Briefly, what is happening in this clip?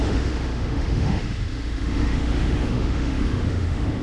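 Kawasaki KLX 230's air-cooled single-cylinder four-stroke engine running steadily under way.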